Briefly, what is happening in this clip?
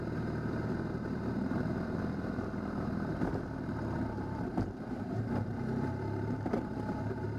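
Adventure motorcycle engine running steadily at road speed on a gravel track, heard from the bike-mounted camera.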